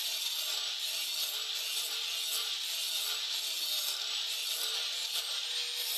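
Handheld angle grinder grinding the steel blade of a small talibong (jungle bolo), a steady grinding hiss over the motor's whine, which wavers slightly in pitch.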